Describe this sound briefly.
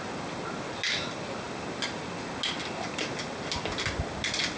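Scattered sharp clicks and taps from an LED floodlight and its mounting bracket being handled and fitted together by hand.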